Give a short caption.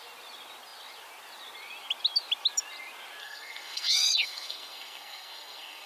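European goldfinch calling: scattered short, high chirps and twitters.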